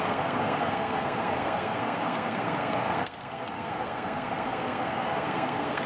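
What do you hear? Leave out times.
A large pot of water at a rolling boil, bubbling steadily, with baby bottles and pacifiers being sterilized in it.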